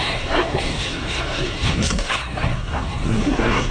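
Steady low hum inside a train car standing at a station, with a few sharp clicks, the loudest right at the end, and a short wavering pitched sound just before it.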